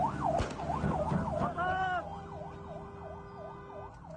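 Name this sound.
siren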